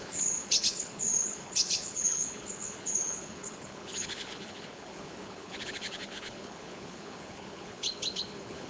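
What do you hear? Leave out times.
Small forest birds calling.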